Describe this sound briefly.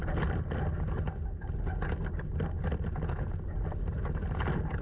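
Toyota Tacoma driving slowly on a rough dirt trail: a steady low rumble from engine and tyres, with frequent short rattles and squeaks from the truck's body over the bumps.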